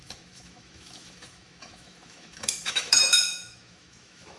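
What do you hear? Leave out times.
Chopsticks tapping and scraping on a porcelain plate while flaking cooked mackerel apart, with a few sharp clinks of tableware.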